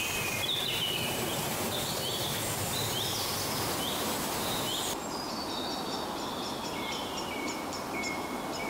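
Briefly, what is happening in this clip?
Woodland ambience with several small birds singing in short, high chirps and phrases.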